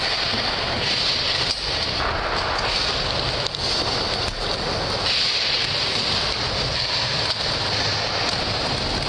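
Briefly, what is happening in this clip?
Skateboard wheels rolling on a wooden mini ramp, a steady rumble within the general din of an indoor skatepark, with a couple of faint knocks.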